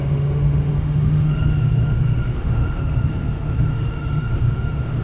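Boeing 747-400's General Electric turbofan engines running at low taxi power, heard inside the cabin near the wing: a steady low rumble, with a thin engine whine that sets in about one and a half seconds in.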